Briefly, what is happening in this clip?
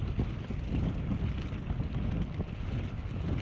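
Wind buffeting a GoPro's microphone on a moving bicycle: a steady low rushing, with the road bike's tyres rolling over the leaf-covered trail surface and a few faint ticks.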